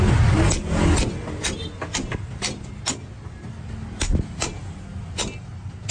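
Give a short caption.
A hammer striking the back of a cleaver to drive it through a roasted pork leg.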